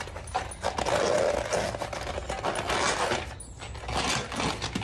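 Hands pushing a rubber inner tube and foam liner into a fat-bike tire and rim: irregular rubbing and scraping of rubber, with a few sharper clicks.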